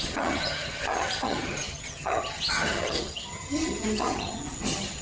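A hen clucking low to her chicks while the chicks give short high peeps now and then.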